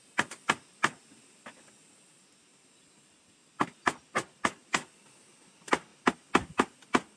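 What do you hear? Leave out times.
Hand work on a bamboo hut.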